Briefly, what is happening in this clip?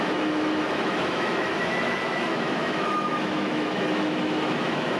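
Menck cable-operated crawler excavator demolishing a masonry building: a steady, dense din of machinery and crumbling masonry, with faint thin squeals coming and going.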